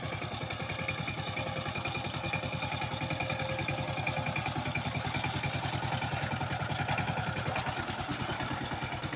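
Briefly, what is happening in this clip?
Two-wheel power tiller's single-cylinder diesel engine running steadily under load as it tills a flooded paddy field, with a fast, even firing beat.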